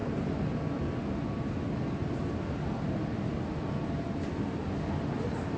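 Steady low rumble and hum of rail-station background noise, with no distinct events.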